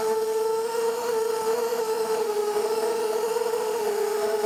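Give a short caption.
FPV racing quadcopter's electric motors and propellers whining as it flies, the pitch wavering gently up and down with the throttle.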